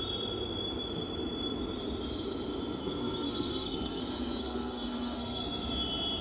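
Busan Subway Line 1 train braking into a station: a steady rumble under several high whining tones from its IGBT-VVVF traction inverter, some of which drift lower near the end as the train slows.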